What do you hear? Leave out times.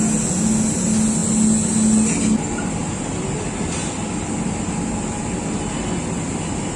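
Dental handpiece running with a steady high whine over a low pulsing hum.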